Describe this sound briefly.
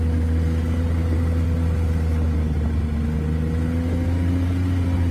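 Snowmobile engine running steadily under way.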